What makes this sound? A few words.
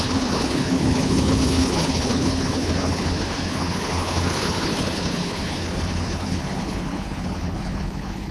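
diesel train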